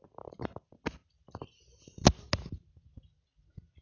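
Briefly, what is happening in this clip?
Bhotekukur dog eating from a steel bowl.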